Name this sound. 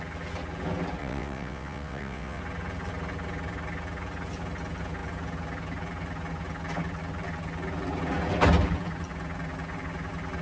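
car door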